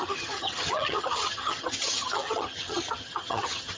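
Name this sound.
chicken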